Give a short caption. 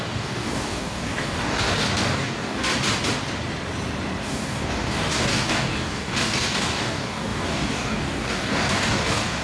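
Freight train of autorack cars rolling past with a steady rumble and a regular clickety-clack of steel wheels over rail joints. The clicks come in close pairs as each truck's axles cross.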